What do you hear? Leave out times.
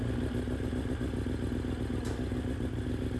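Racing motorcycle engines running in the paddock.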